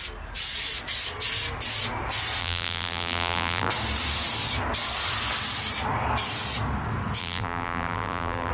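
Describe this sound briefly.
Aerosol can of spray adhesive hissing in many short bursts, one after another with brief breaks, as the adhesive is sprayed on ready for carpet lining.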